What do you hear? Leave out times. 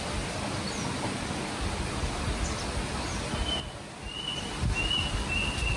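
Wind rustling through jungle trees and buffeting the microphone in gusts.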